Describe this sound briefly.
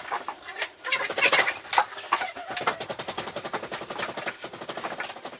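Cordless impact driver hammering in a fast rattle as it drives screws into timber bracing.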